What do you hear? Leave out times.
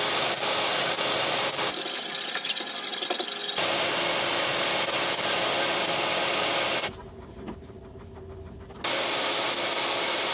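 Woodworking machines running and cutting hardwood in a string of short clips, starting with a benchtop jointer surfacing a glued-up leg blank.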